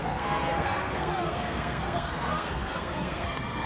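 Baseball crowd in the stands chatting, many voices overlapping into a steady babble with no single voice standing out.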